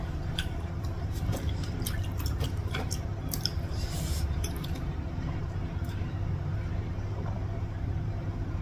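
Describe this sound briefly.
Drinking from a stainless steel mug: small gulps and liquid sounds with scattered light clicks, over a steady low hum.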